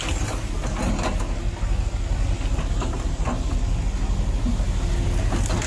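JCB 140 tracked excavator's diesel engine running steadily under load as its bucket pushes into a tree's branches, with a few short crackles of branches giving way.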